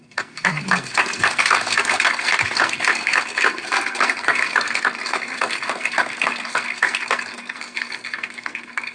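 Spectators applauding, individual claps distinct and rapid, thinning out and dying away near the end, over a steady low hum.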